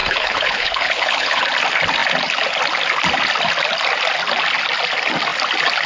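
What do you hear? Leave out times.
Steady rush of a flowing river, with scattered soft low thumps.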